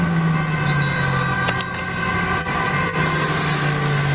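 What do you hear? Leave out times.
Sirens of several Dutch police and fire vehicles sounding over each other as an emergency convoy drives by on an urgent run, with the vehicles' engines passing.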